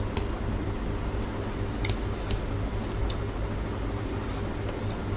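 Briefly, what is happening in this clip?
Close-up eating sounds: fingers squishing and kneading rice mixed with tilapia fish curry, and chewing, with scattered short wet clicks and smacks.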